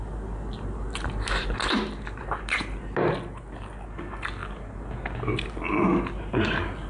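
Chewing and biting while eating kacchi biryani: irregular, sharp, wet mouth smacks and clicks.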